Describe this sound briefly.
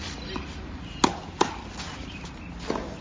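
Tennis rally on a clay court.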